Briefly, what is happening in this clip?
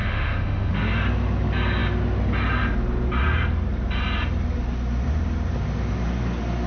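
Cat 301.7 CR mini excavator's diesel engine running steadily.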